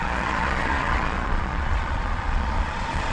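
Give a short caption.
A car driving on a city street: a steady low rumble of road and engine noise, with the tyre hiss swelling a few times.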